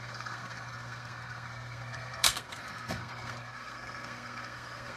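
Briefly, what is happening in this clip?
American Flyer log loader going through three lifting cycles. Each opens with a loud clatter of wooden logs dropping.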